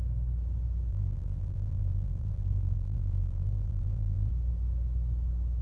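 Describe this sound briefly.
Hampton Bay ceiling fan running steadily: a low, even hum and rumble from the motor and the moving air.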